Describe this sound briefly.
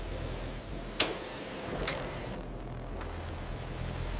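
Low machinery hum and rumble.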